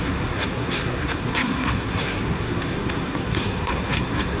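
Glue-and-detergent slime being stirred with a plastic stick in a plastic bowl: irregular small clicks and taps, about two or three a second, over a steady low rumble.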